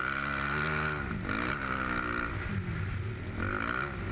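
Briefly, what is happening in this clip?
2008 Yamaha YZ450F's four-stroke single-cylinder engine, heard from the rider's helmet camera, revving up and down again and again as the bike accelerates, shifts and backs off around the track, with wind noise over the microphone.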